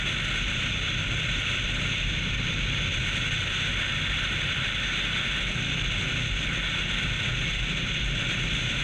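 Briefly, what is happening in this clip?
Steady wind rush over the microphone with the low, even drone of a motorcycle engine cruising at highway speed. The bike is an Indian Scout V-twin.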